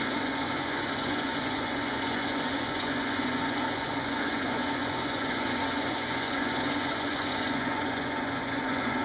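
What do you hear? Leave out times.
Wood lathe running steadily while a gouge cuts into a spinning wooden spindle: a continuous shaving, scraping noise over the steady hum of the lathe motor.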